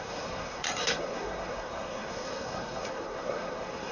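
Two light, sharp clicks of metal tweezers about a second in, a fifth of a second apart, over a steady faint hum.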